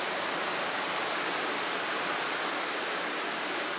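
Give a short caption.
Three small jet turbines and three electric ducted fans running together at lifting power, a loud steady roar with a high turbine whine that rises and falls several times as the throttle is worked.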